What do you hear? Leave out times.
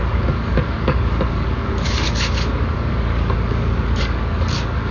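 Steel brick trowel scraping mortar and tapping a freshly laid brick into place: a few short scrapes and light taps. Under them runs a steady low rumble of vehicle engines.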